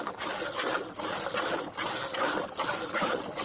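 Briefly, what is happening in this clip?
Cow being milked by hand: jets of milk squirting into a plastic bucket in a quick, steady rhythm of alternating squeezes.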